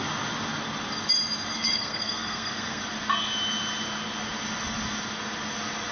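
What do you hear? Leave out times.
Steady hiss and hum of an automatic two-torch TIG welding setup running a circular seam, with a faint high whine over it. A few sharp clicks.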